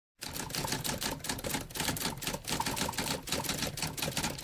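Typewriter keys clacking in a rapid, uneven run of strikes, starting about half a second in after a brief silence.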